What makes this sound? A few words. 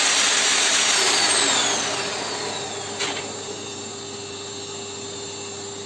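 table saw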